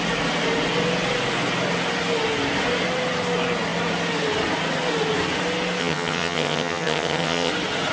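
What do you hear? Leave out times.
The engine of a homemade tracked vehicle with wooden-slatted tracks running steadily under way, its pitch wavering slightly up and down.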